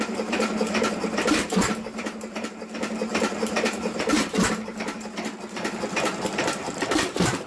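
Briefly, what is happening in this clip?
Associated 1.75 hp air-cooled hit-and-miss engine running.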